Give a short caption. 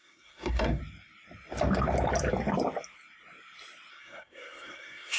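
Rusty steel bayonet parts (blade, scabbard and grip plates) being set down one by one in a plastic tub of water, knocking against the plastic.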